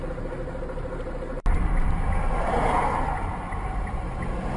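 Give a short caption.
Dashcam audio of a car on the road: steady road and engine noise with a thin steady hum.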